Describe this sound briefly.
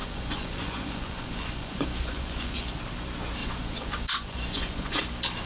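Close-up eating of crispy fried chicken wings: scattered short crunches and chewing sounds.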